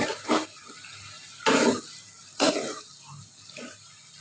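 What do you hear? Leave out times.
Wooden spatula scraping and knocking against a ceramic-coated wok as beef tendon and tofu in soy-sauce broth are stirred, in short separate strokes.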